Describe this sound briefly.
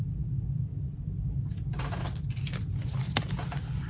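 Paper cigar bands rustling and crinkling in the hand in several short bouts.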